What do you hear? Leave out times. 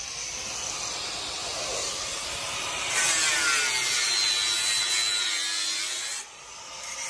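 Handheld angle grinder with a cutting disc cutting steel mesh: a loud grinding hiss over the motor's whine, which wavers in pitch as the disc bites.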